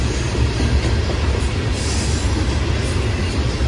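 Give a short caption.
Freight train of Herzog ballast hopper cars rolling past at close range: a steady low rumble.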